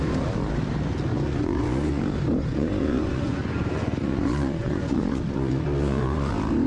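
Gas Gas 350 four-stroke enduro dirt bike engine, heard up close from the bike, revving up and dropping back again and again as the rider throttles through rocks, logs and tyres.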